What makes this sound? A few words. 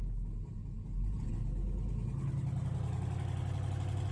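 truck engine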